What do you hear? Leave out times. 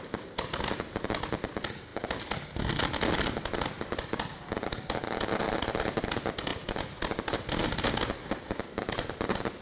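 Fireworks going off in ground launch racks at close range: a continuous, dense rapid crackle of cracks and bangs over a steady rushing hiss of spark jets.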